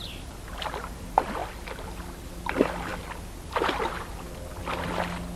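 Water splashing and sloshing at the water's edge in about six short bursts, with two sharp clicks among them.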